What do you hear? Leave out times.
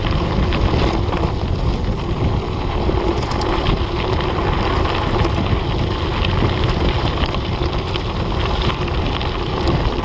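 Mountain bike descending fast on a gravel forest road: a steady rumble of tyres and frame vibration over the gravel, overlaid with heavy wind buffeting on the camera microphone.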